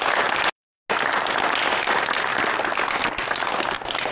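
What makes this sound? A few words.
audience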